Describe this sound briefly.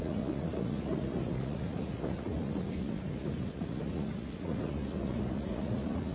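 Loud, steady rush of storm wind and heavy rain from a tornado-producing thunderstorm.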